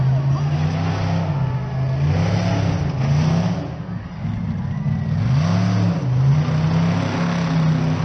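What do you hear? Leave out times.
Monster truck engine revving hard, its pitch rising and falling again and again as the truck spins and tears around the dirt arena, with a few brief drops off the throttle.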